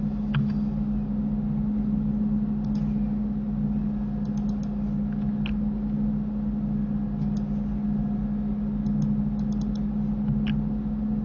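Scattered clicks of a computer keyboard and mouse, some in quick runs of three or four, over a steady low electrical hum.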